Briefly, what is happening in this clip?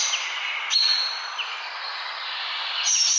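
Birds chirping and calling over a steady hiss, with many short high chirps and thin whistles that swell and fade, louder in patches that start abruptly.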